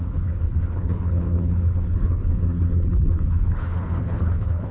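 Boat motor running steadily with a low hum. A short hiss comes about four seconds in.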